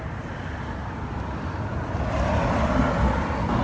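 A vehicle passing by on the road, its noise swelling over the second half and easing slightly near the end.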